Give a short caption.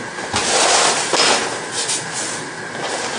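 Soft rustling with a few light knocks as a person shifts his body and legs on a vinyl exercise mat.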